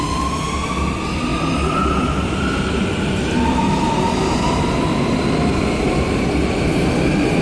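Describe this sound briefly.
North-East Line C851E metro train's traction motors whining as the train pulls away and accelerates, the whine rising in pitch in steps. Underneath is a low rumble that grows louder.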